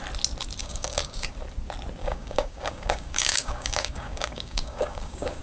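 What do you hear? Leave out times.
Close-miked biting and chewing of fried prawns: irregular crunches and mouth clicks.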